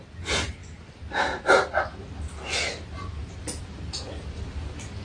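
Close-up sounds of people eating: several short, noisy breaths and sniffs in the first three seconds, then a few light clicks of utensils against a steel bowl.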